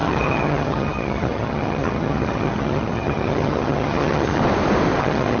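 Sea surf washing onto a sandy beach, with wind. A few faint, short high calls sound above it.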